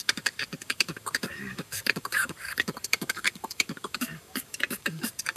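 Beatboxing by a young man: a fast, steady run of mouth-made kick, hi-hat and snare sounds built from the basic B, T and K sounds.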